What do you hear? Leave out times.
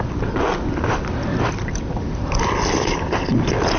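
Loud, deliberate crunching and chewing of food, with irregular crackling and rustling of packaging.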